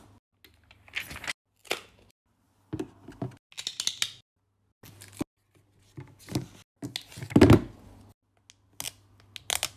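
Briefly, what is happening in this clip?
Phone packaging and accessories being handled: an irregular run of rustles, scrapes, taps and clicks on cardboard and plastic.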